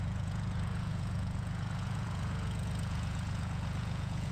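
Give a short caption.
Light propeller aircraft engine running, a steady low drone.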